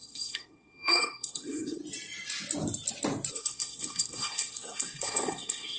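Wire whisk beating gram-flour (besan) batter in a stainless steel bowl: a sharp ringing clink against the bowl a little under a second in, then a fast run of clicks and scrapes, several a second, as the flour is worked into a thick batter with water.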